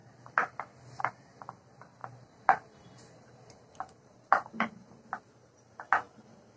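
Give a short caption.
A spoon stirring pudding mixture in a ceramic plate, with scattered clinks and knocks of the spoon against the dish.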